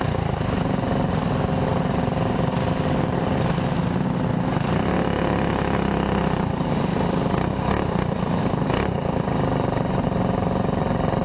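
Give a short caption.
Racing kart's single-cylinder clone engine running continuously at racing speed, heard loud and close from an onboard camera, with other kart engines mixed in.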